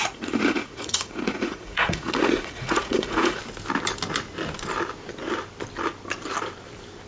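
Thin, waffle-shaped potato crisps being bitten and chewed, with irregular crunching and crackling and a sharp crunch about one and a half seconds in.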